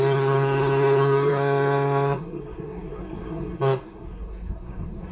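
The Chi-Cheemaun ferry's ship horn sounds a long deep blast that cuts off about two and a half seconds in, followed by two short blasts about two seconds apart.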